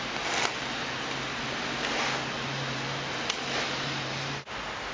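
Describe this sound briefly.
Outdoor street ambience in a snowstorm.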